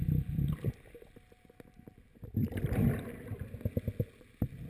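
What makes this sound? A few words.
underwater water noise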